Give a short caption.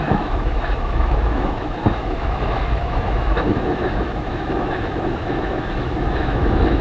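Wind buffeting the microphone over water rushing and splashing along the hull of an RS600FF sailing dinghy moving through chop, with an occasional knock.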